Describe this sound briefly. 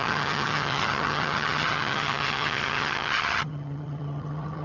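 First-gen Dodge Ram's compound-turbo Cummins inline-six diesel accelerating hard: the revs climb and drop back with each upshift.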